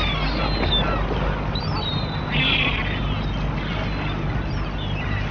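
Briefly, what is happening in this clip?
Birds chirping and twittering.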